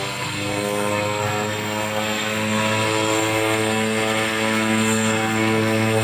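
Cessna 208 Grand Caravan's single Pratt & Whitney PT6A turboprop engine and propeller as the aircraft taxis past. It is a steady droning hum of stacked tones that shifts slightly in pitch about a second in and grows a little louder as the plane comes nearer.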